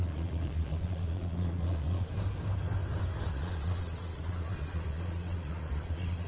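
Loaded coal hopper cars of a freight train rolling past with a steady low rumble of wheels on rail.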